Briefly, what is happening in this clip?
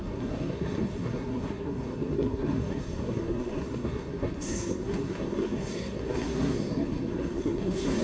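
Passenger train coaches running on the track, heard from the open coach door: a steady rumble and rattle of wheels on rail with wind rush.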